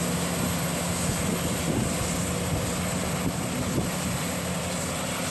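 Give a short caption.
Claas Jaguar 950 forage harvester chopping maize, its engine and cutterhead running steadily with a high whine over dense machine noise.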